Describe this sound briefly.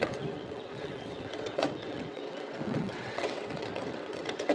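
Road bicycle ridden uphill on wet asphalt: a steady whir of the chain and drivetrain with tyre noise, broken by a few sharp clicks.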